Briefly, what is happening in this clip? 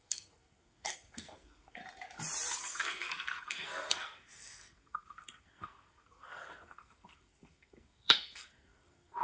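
People sipping a drink from glasses between breaths, with a few sharp little clicks; their mouths are burning from very spicy noodles.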